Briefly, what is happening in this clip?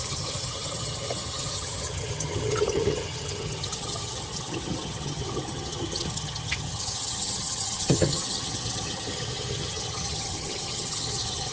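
Tap water running steadily into a sink.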